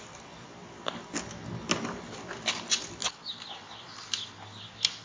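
Outdoor ambience of scattered light clicks and knocks, with a few faint bird chirps in the second half.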